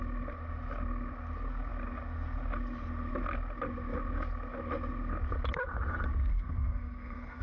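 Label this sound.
boat engine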